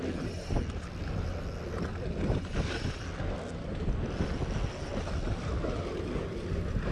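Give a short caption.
Wind buffeting the microphone: a steady low rumble that rises and falls in gusts.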